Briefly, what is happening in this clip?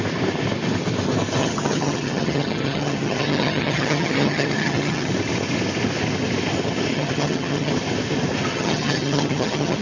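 Indian Railways passenger coach running along the track at speed, heard from the open window close to the coach side: a loud, steady rumble and clatter of wheels on the rails.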